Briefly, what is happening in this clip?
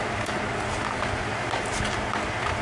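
Hands handling cardstock and paper journal pages: light rustling with scattered sharp taps and clicks as the pages and a pocket are fitted and adjusted, over a faint steady hum.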